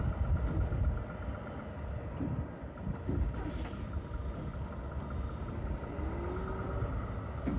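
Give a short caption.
Volvo semi-truck's diesel engine running at low speed as the tractor backs its trailer, with uneven low surges of power.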